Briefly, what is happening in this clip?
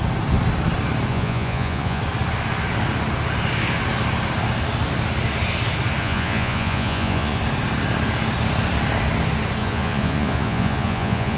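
Cessna 750 Citation X's twin Rolls-Royce AE 3007 turbofans running at taxi power as the business jet taxis: a steady jet rumble and hiss with a thin whine over it.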